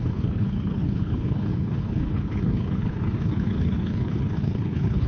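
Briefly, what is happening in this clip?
An engine running steadily at an even, low pitch.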